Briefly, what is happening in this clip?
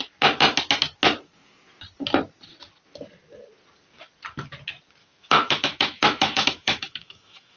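Small plastic toy kitchen pieces being handled and set down.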